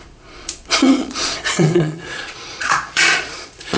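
A man chuckling: three short breathy bursts of laughter about a second apart, the last the loudest, with a sharp click just after it.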